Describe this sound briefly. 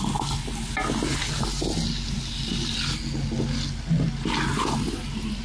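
Wooden spatula stirring cubed raw potatoes through sizzling masala in a metal pot, with a running hiss of frying and scattered scrapes and knocks against the pot.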